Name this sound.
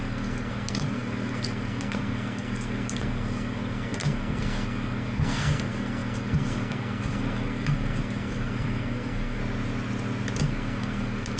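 card toploaders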